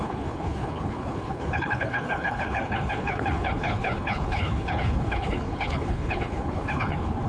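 Coscoroba swan calling: a rapid run of short, repeated notes, several a second, starting about one and a half seconds in and lasting some six seconds. Wind noise rumbles on the microphone throughout.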